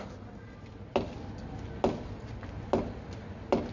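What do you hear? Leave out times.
A cricket bat knocking.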